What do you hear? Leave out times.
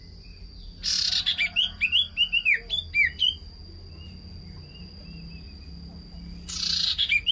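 Caged common iora (sirtu, cipoh) singing.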